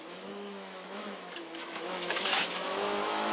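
Renault Clio Williams rally car's 2.0-litre four-cylinder engine heard from inside the cabin through a right-hand bend. It runs lower and quieter through the first half, then grows louder as the car accelerates out over the last second and a half.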